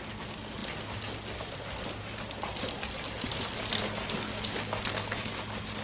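A horse's hooves stepping at a walk on the soft sand footing of an indoor arena, a run of irregular dull footfalls that grows louder as the horse passes close by about four seconds in. A steady low hum runs underneath.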